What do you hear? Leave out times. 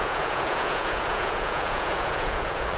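Steady rushing of small waves breaking offshore and washing up a shallow, flat sandy beach.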